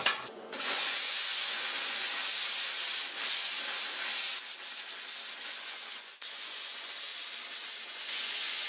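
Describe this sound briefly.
Hand-held plasma cutter cutting 1/4-inch steel plate: a steady loud hiss of the arc and air jet. It stops and starts again several times.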